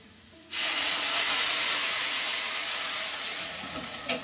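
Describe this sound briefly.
Hot oil with fried spices poured from a small iron pan into a pot of cooked stinging nettle.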